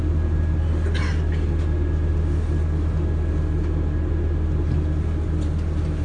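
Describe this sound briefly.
Inside a Class 170 Turbostar diesel multiple unit: the steady low drone of its underfloor diesel engine and running gear as it runs into a station.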